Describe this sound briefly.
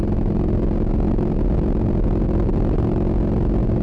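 2003 Harley-Davidson Heritage's V-twin running steadily at cruising speed, heard from the rider's seat as a constant low drone.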